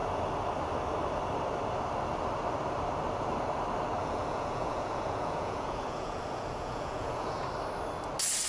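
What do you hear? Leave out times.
A lathe running steadily while an aluminum honeycomb and resin pen blank is hand-sanded with 240-grit sandpaper.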